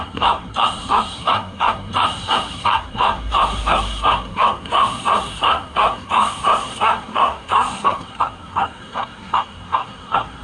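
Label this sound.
model locomotive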